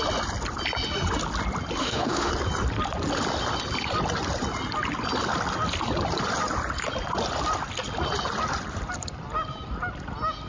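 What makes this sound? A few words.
goose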